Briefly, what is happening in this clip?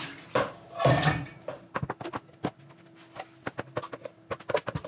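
Dishes and cutlery clinking and knocking as they are handled.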